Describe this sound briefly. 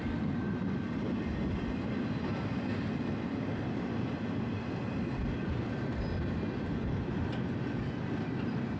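Double-stack intermodal train's well cars rolling past at close range.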